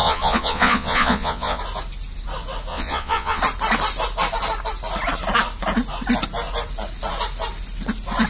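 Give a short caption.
A flock of white domestic ducks calling, with repeated quacks, mixed with chickens clucking and the scratchy rustle of dry leaves as the birds forage.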